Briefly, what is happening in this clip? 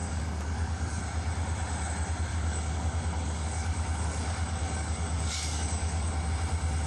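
CSX diesel freight locomotives, a steady low engine rumble that grows gradually louder as they approach and roll past. A few sharp clicks are heard along the way.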